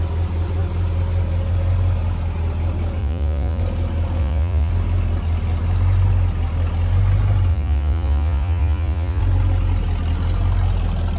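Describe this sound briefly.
Truck engine running at a steady idle, heard from underneath the vehicle as a constant low drone.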